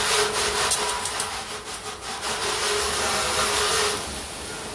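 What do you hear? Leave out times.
Water from a garden-hose spray nozzle hitting a painted car fender panel.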